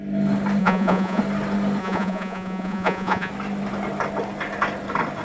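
Luxor WM 1042 front-loading washing machine starting up suddenly after a silent pause in its cycle: a steady hum with irregular clicks and splashing from water and wet laundry in the drum.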